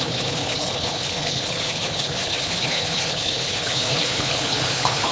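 Mackerel tuna frying in hot oil: a steady sizzle with scattered small pops.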